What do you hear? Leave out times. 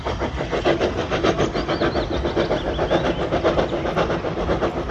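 Steam locomotive hauling a train of carriages away, with a rapid, even beat of exhaust chuffs and wheels on the rails.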